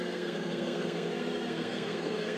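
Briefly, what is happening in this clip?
Traxxas TRX-4 K5 Blazer RC crawler's electric motor and geartrain whining continuously as it drives, the pitch rising and falling with the throttle.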